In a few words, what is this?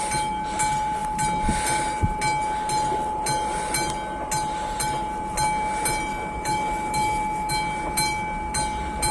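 crossing bell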